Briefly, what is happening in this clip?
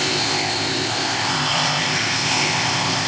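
Ching Yee CY50 mini garden tiller's 48.6cc engine running hard while its six rotary tilling blades churn the soil.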